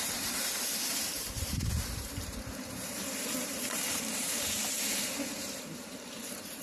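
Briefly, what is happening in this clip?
Bees buzzing around a colony clustered on a fallen log, mixed with rustling of dry grass and leaves and a few knocks.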